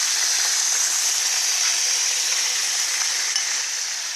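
Sauce and aromatics poured from a bowl into a hot pot around a whole chicken, the liquid hitting the hot metal with a steady, loud sizzle.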